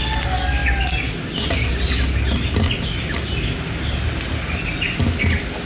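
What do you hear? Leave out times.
Birds chirping in the background over a low rumble that comes and goes, with small scattered clicks from a screwdriver and metal parts being worked on a spinning fishing reel.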